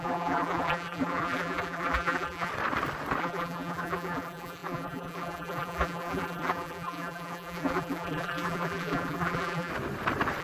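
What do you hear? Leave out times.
Wind rushing and buffeting over the microphone of a motorcycle ridden at road speed, with the bike's engine running steadily underneath.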